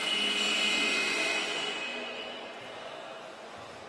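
A steady tone with several pitches sounding at once, setting in suddenly and then fading away over about two seconds.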